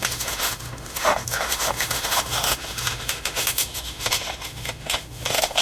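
Rustling and crinkling of plastic packets and papers of scrapbook supplies being rummaged through by hand, with many irregular small crackles and clicks.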